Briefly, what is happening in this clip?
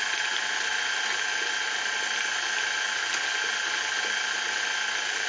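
KitchenAid Artisan stand mixer running at a steady speed, its flat beater mixing egg into creamed butter and sugar cake batter in a stainless steel bowl; an even motor hum with a steady high whine.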